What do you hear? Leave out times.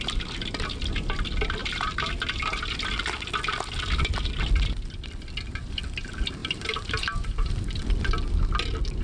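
Hot oil ladled over a boiled pork hock and streaming back into the wok, sizzling and crackling as the skin fries.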